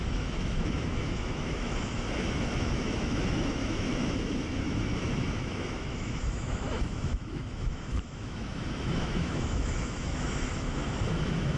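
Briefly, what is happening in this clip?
Jet ski running at speed: a steady engine drone mixed with rushing water and spray from the wake, heavily buffeted by wind on the microphone.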